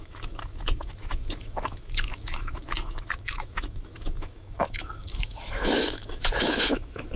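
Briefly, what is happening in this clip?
Close-miked wet chewing and mouth sounds of someone eating saucy food, dense small clicks throughout, with a few louder slurps.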